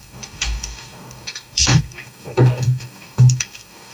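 Light plastic clicks and scrapes from handling and prying open the small plastic case of a SinoTrack ST-901 GPS tracker, with scattered clicks and the loudest about two seconds in.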